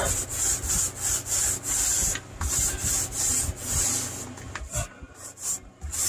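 Foam mini roller rolling Kilz primer back and forth over a cabinet door: a quick rhythmic swish of about three strokes a second, thinning out near the end.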